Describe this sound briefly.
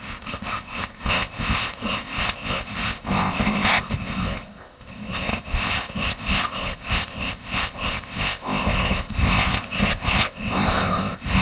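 Paint roller on a wooden extension pole rolled back and forth across a ceiling.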